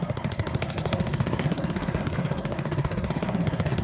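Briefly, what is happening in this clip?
Small single-cylinder engine of a homemade mini tractor running with a fast, even chugging.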